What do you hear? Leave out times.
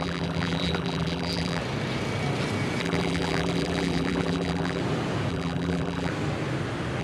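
Steady road traffic noise, with indistinct voices in the background.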